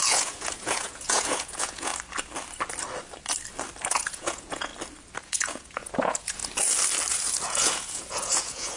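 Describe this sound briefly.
Close-miked crunching and chewing of crispy deep-fried pastry, bite after bite, with sharp crackles from the crust.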